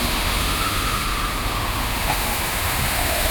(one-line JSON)
{"title": "Guangfu Rd., Yilan City - walking in the Street", "date": "2013-11-05 09:20:00", "description": "Traffic Noise, Fire warning sound, Postman messenger sound, Binaural recordings, Zoom H4n+ Soundman OKM II", "latitude": "24.76", "longitude": "121.75", "altitude": "12", "timezone": "Asia/Taipei"}